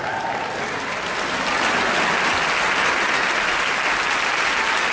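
Large studio audience applauding, swelling over the first two seconds and then holding steady.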